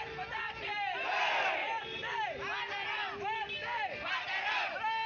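A crowd shouting slogans together, many raised voices overlapping in a quick, repeated chant.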